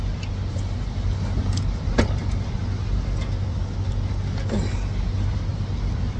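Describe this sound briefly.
Wrench clinking and clicking on the forcing screw of a bearing puller that is torqued down on a seized part, over a steady low hum.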